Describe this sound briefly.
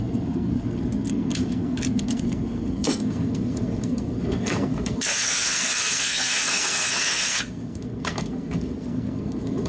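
Steady electric hum of bench repair equipment, broken by bursts of rushing air.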